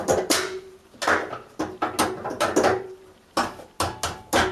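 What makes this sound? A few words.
radiator end cap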